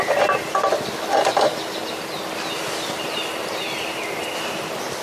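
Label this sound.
knocking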